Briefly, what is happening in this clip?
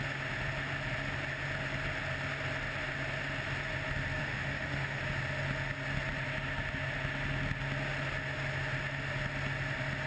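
Helicopter in flight: the steady, unbroken drone of its engine and rotor, holding a constant pitch and level.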